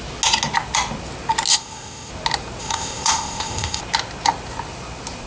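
Scattered light clicks and taps, about ten, at uneven intervals, as hands fit and handle the newly installed Arlen Ness Method air cleaner cover on a motorcycle engine.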